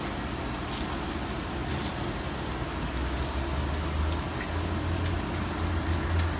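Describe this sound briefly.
Commercial gas grill burning under natural charcoal with yakitori skewers sizzling on the rack: a steady hiss with a faint hum, and scattered crackles and pops.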